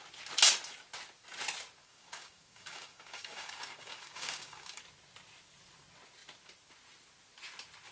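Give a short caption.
Packaging being handled and opened: a run of crinkling, rustling bursts.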